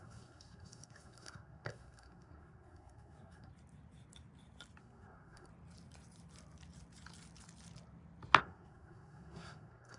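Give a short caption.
Raw beef fat and membrane being pulled and cut away from a whole tenderloin on a wooden cutting board.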